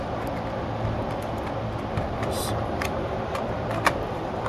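A few light clicks and knocks from a pistol and a black plastic holster being handled on a range bench, the sharpest about four seconds in, over a steady background hum.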